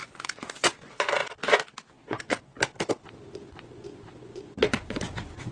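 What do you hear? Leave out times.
Food packaging and clear plastic storage containers being handled: wrappers crinkling and rustling and dry food tapping into the canisters. It comes as a string of sharp, irregular clicks and crackles.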